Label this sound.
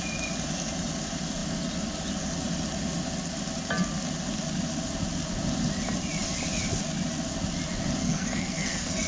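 frying food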